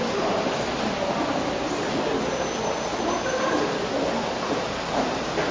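Ambience of a busy underground pedestrian passage: a steady, echoing rumble with indistinct voices of passers-by.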